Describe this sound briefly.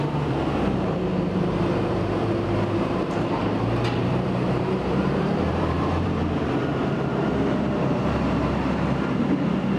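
Valtra T214 tractor's six-cylinder diesel engine working under load on a silage clamp, its revs rising and falling as it drives up and down the heap.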